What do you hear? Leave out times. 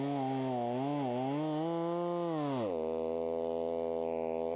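Stihl top-handle two-stroke chainsaw running under load in a eucalyptus trunk, its engine speed rising and falling as it cuts.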